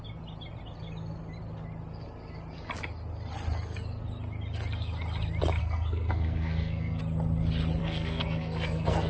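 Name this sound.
bird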